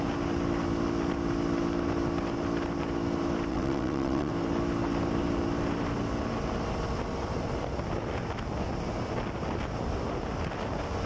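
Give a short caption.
Motorcycle engine running steadily on the road, with heavy wind noise on the microphone.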